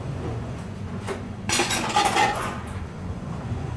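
Dishes and metal utensils clinking in a kitchen: a single click, then a short burst of clinks with a brief ring about two seconds in.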